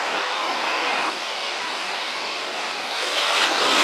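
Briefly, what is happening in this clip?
A jet airliner passing overhead, its engines a steady distant whine over the sound of surf.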